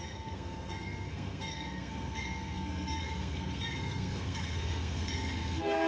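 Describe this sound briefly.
KCSM GE AC4400CW diesel-electric locomotives hauling a freight train, approaching and passing close by.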